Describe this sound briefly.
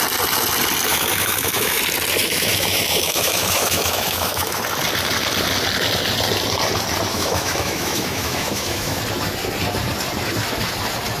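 Water under high pressure jetting from a hose and pipe waterjet fed by a lawn irrigation pump, gushing and splashing steadily.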